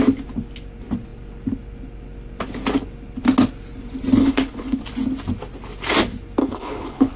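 A small cardboard trading-card box being handled and turned over in the hands, then set on the table: scattered taps, rustles and scrapes of cardboard. The loudest is a sharp knock a little under three and a half seconds in, and a longer rasping slide comes about five and a half seconds in.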